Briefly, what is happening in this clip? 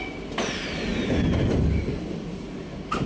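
Door-closing warning on a C151A metro train.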